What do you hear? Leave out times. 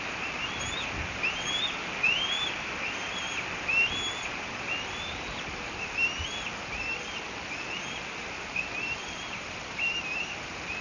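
Bald eaglet cheeping.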